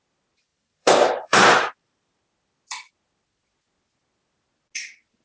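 An egg rapped twice against the rim of a mixing bowl to crack it, two sharp knocks about half a second apart, followed by a few faint clicks as the shell is handled.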